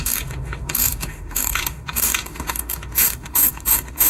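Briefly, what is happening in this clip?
Right-angle ratchet wrench clicking in short strokes as it loosens bracket bolts.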